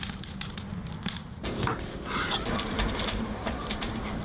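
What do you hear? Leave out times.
Split wood burning in a fire pit, crackling with sharp pops over a low rumble.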